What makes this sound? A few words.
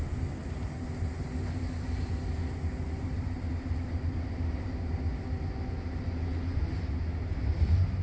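bus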